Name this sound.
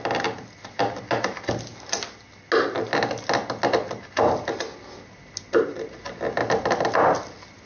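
chisel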